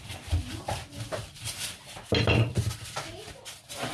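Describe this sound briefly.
Plastic-gloved hands rubbing and smoothing a sheet of rolled pasta dough on a floured stone countertop, with a rustle of gloves and flour.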